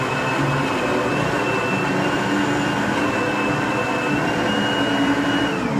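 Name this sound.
blender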